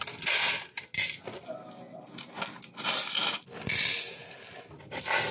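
Dry brown beans rattling as they are scooped and poured into a plastic measuring cup and a bowl, with a plastic bag rustling, in several short bursts.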